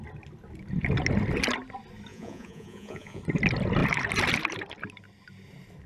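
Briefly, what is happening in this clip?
Scuba diver breathing through a regulator underwater.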